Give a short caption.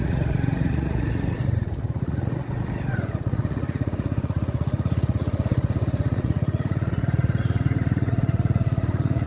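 Small two-wheeler engine running while being ridden, its pitch rising and falling with speed.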